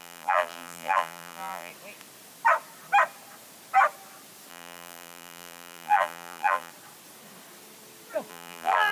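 A dog barking in short, sharp barks, mostly in pairs about half a second apart, with gaps of a second or two between them.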